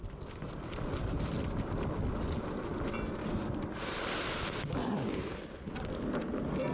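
Zugo e-bike riding over a dirt trail: a steady rumble and rattle of tyres and frame with wind on the microphone. There is a short hiss about four seconds in, ending in a sharp click.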